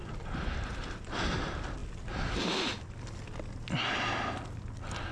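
A cyclist breathing hard while pedalling uphill, with a breath about every second and a half; the two loudest come around the middle of the stretch.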